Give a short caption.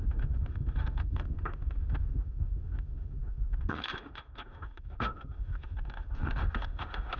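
Water sloshing and handling noise on an action camera fixed to a fishing lift net as the net is dunked and lifted.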